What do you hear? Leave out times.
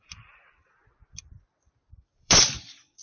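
Three rifle shots, each a single sharp crack.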